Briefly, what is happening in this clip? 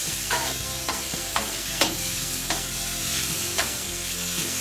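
Sliced pork and garlic sizzling in a metal wok while being stir-fried, with a steady high hiss.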